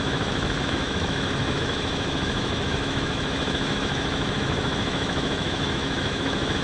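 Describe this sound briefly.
Camera drone's motors and propellers running in a steady hover, heard from the drone itself: a constant high whine over a lower hum.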